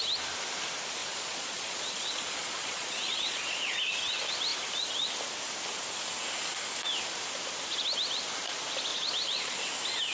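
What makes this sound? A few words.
goat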